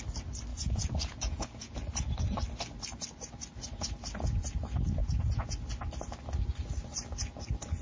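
Soft clicking and smacking, several small clicks a second, of a baby goat sucking on a plastic pacifier, with low rumbles from handling.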